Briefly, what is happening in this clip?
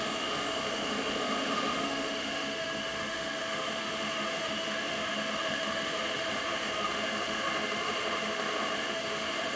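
Lapidary cabbing machine running, its wet grinding wheels spinning with a steady motor whine while a turquoise nugget is held against a wheel and ground.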